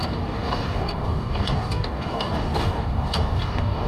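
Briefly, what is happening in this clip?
A rental bicycle rolling along a concrete path.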